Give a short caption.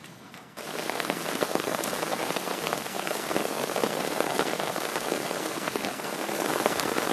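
Steady rain falling on wet paving and garden plants.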